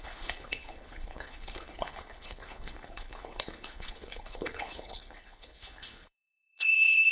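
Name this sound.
dog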